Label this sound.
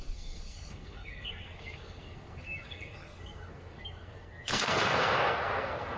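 shotgun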